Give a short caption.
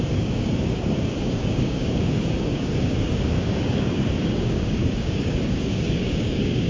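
Ocean surf washing steadily on a sandy beach, mixed with wind rumbling on the microphone; a continuous, even noise with no breaks.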